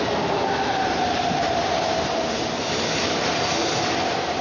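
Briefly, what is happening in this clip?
São Paulo Metro Line 1 train (set I06) pulling into the station from the tunnel: a loud, steady rumble of wheels on rail, with wheel squeals that slide in pitch as it enters.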